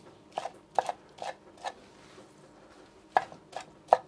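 Chef's knife chopping grilled corn kernels on a wooden cutting board: a run of short knocks of the blade on the board, a pause of about a second and a half, then another run near the end.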